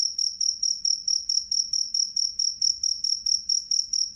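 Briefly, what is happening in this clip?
Male black field cricket calling with its wings raised: a loud, high-pitched trill made of a fast, even run of chirps.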